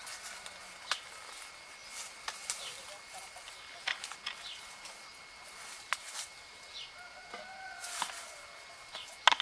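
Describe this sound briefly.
Dry bamboo leaves and twigs crackling in scattered sharp clicks as a body shifts on them.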